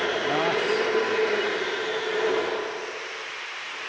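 Steady mechanical whirring with a constant hum from running machinery, dropping a little in level about three seconds in.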